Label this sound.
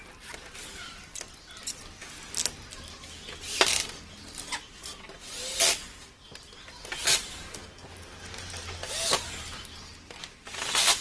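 scraping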